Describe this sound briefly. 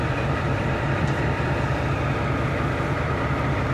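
Steady low mechanical hum of a stationary train.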